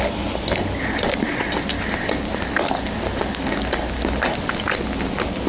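A person chewing a mouthful of chicken burger, with many short, sharp mouth clicks, several a second.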